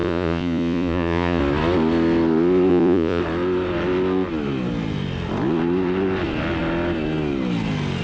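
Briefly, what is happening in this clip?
Yamaha YZ250F dirt bike's four-stroke single-cylinder engine revving up and dropping back over and over under hard acceleration and braking.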